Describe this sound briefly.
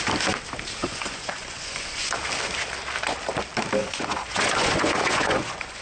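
Dry sticks and branches being snapped and broken, cracking and splintering in several loud bursts.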